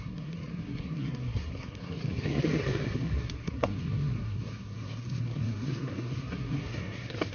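Glass bottles being hand-washed in soapy water: scrubbing and sloshing, with two sharp glass clinks, about four seconds in and near the end, over a low steady rumble.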